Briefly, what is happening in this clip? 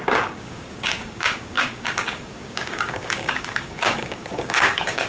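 Food being handled by hand: irregular crunching and crinkling, with sharp crackles scattered throughout and a few louder ones.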